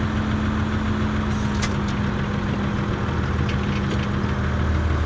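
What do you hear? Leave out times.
Renault farm tractor's diesel engine running steadily, heard from inside its cab, with a few light clicks and rattles now and then.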